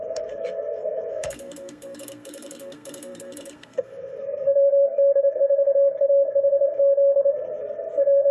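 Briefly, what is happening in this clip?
Shortwave receiver hiss heard through a narrow CW filter, with a few computer keyboard clicks.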